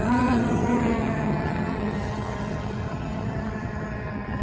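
Traxxas T-Maxx 2.5 nitro RC truck's small two-stroke glow engine running at a steady buzz. It revs up briefly about half a second in, then grows fainter as the truck drives away.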